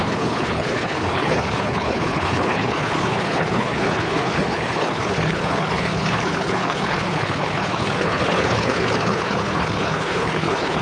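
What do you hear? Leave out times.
Monster truck engines running loudly and steadily at idle.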